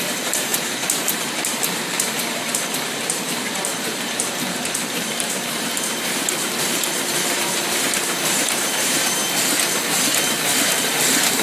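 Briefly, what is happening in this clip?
Heidelberg SORMZ two-colour sheet-fed offset press running, a steady mechanical clatter of rollers and sheet feed.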